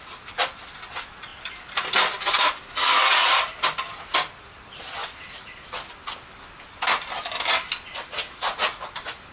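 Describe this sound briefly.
Metal tool clinking and scraping against hard material in irregular strokes, the work of a tiling trowel on mortar and tile.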